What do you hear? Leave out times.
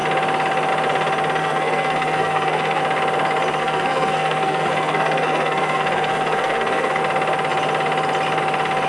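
Film projector running: a steady mechanical whirr with a constant whine over a low hum.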